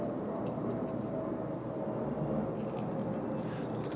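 Steady low hiss of room tone, with one or two very faint ticks.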